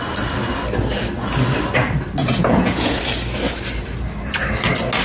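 Metal chopsticks and spoons clinking and knocking against stainless-steel bowls and dishes at irregular moments.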